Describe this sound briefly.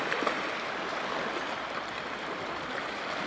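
Sea waves washing, a steady rush of water that swells louder every so often.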